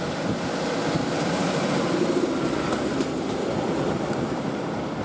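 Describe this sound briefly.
Diesel locomotive running past at close range.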